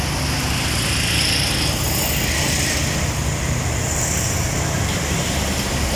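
Distant Alsthom diesel-electric locomotive running as it approaches, a steady low rumble with a light hiss.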